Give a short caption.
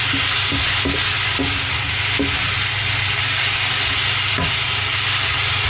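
Shrimp, tomato and bell pepper stir-frying in a nonstick frying pan: a steady sizzle, with a spatula knocking and scraping against the pan a few times at irregular moments, over a steady low hum.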